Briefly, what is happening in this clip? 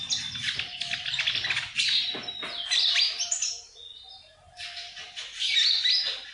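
Pet lineolated parakeet (konin) chirping: short, sharp, high calls, some single and some in quick runs, repeated throughout.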